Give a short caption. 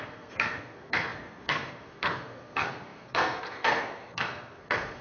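Basketball dribbled on a stage floor.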